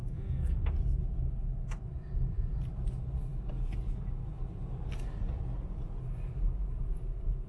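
Steady low rumble of a moving car's engine and tyres heard from inside the cabin, with a few faint clicks.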